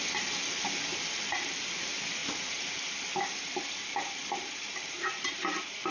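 Mustard seeds frying in hot oil in a curry pot: a steady sizzle with scattered sharp pops and clicks that come more often near the end, as the tempering is stirred.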